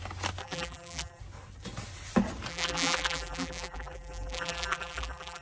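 Plastic bags of packaged cosmetics being handled and pulled from a shipping box: plastic crinkling with light clicks and knocks, and one sharper knock about two seconds in.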